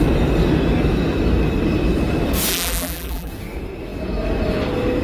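New York City subway train running in the station, a steady deep rumble, with a short burst of hiss about two and a half seconds in.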